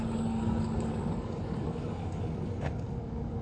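Simai TE70 48 V electric tow tractor driving, its drive motor giving a steady whine that drops away about a second in, over a low rumble of tyres on paving and wind. A single sharp click about two and a half seconds in.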